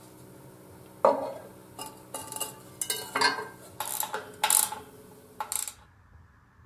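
Guard cover being fitted over the wire brush wheel of a homemade pipe rust-removal machine: a run of about eight sharp clanks and knocks, irregularly spaced. The sound stops abruptly near the end.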